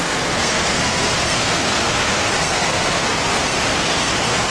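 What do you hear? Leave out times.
Victoria Falls, a very wide waterfall, with a steady, loud, even rush of falling water.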